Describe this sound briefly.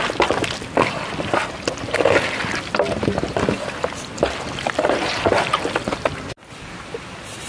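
Hands squelching and kneading chicken pieces with spice masala on a metal plate: irregular wet squishes and clicks.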